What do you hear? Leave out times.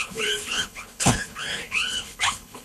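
Newborn puppies whimpering while nursing: a quick series of short, high squeaks, each rising and falling in pitch.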